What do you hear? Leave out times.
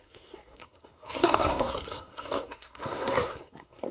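People eating hot kimchi kalguksu noodle soup: a series of loud slurps of noodles and broth, about seven in all, with chewing between them.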